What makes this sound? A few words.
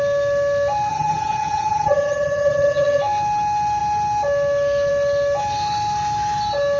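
crossing alarm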